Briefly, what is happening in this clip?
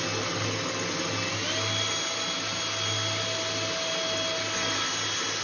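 Makita 18V cordless drill running steadily, drilling overhead with a long thin bit.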